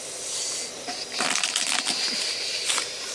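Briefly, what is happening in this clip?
Playing cards being shuffled and dealt onto a table.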